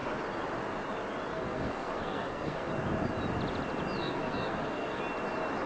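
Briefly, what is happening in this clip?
Small birds chirping.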